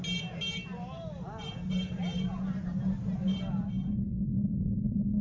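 A steady low drone under a layer of voices and short horn-like toots. The upper layer cuts off suddenly about three and a half seconds in, leaving only the drone.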